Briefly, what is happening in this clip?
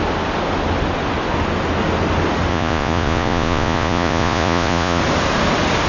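Sea surf washing onto a beach as a steady rush, with wind rumbling on the microphone.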